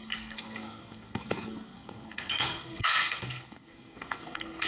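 A fork clinking and scraping on a ceramic plate in scattered short knocks, with two louder clatters a little past halfway through.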